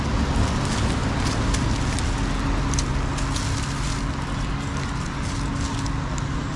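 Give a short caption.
Steady low rumble of motor traffic.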